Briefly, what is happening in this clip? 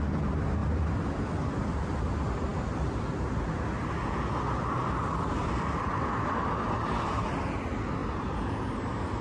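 Road traffic on a multi-lane city road: steady tyre and engine noise.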